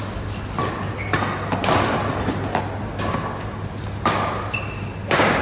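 Badminton rackets hitting a shuttlecock in a rally, about six sharp, irregularly spaced hits that ring in a large hall, with the loudest near the end. Brief squeaks of shoes on the court mat come between the hits, over a steady low hum.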